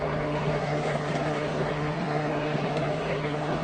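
A steady low mechanical hum at one fixed pitch, with a faint even hiss, running unchanged.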